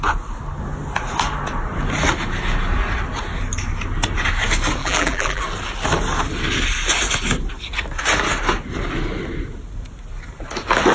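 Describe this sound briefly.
Pages of a spiral-bound photo album being turned by hand: a long stretch of paper rustling and sliding.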